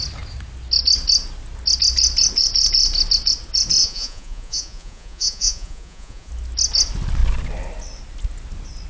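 Dark-eyed juncos chirping: quick runs of short, high notes in bunches, densest in the first half, then scattered single chirps. A low bump about seven seconds in.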